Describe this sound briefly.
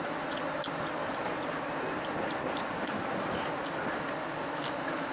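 Steady high-pitched drone of insects.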